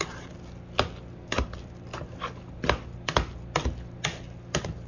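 Hand potato masher working cooked potatoes in a metal pot. The masher knocks against the pot about twice a second at an uneven pace.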